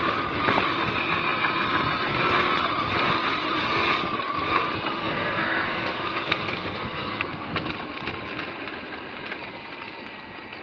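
Sur-Ron X electric dirt bike under way: a steady motor and drivetrain whine over tyre noise on wet grass and wind on the microphone. The whine sinks a little in pitch and the whole sound fades over the second half as the bike slows.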